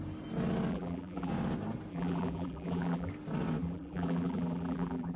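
International truck's diesel engine running, heard from inside the cab while the driver works the 18-speed gearbox, its note surging and dipping over and over. The sound cuts off abruptly near the end.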